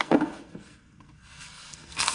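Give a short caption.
Stainless-steel juicer mesh basket and jars handled and set down on a wooden tabletop: a string of separate clinks, knocks and scrapes, some clinks ringing briefly.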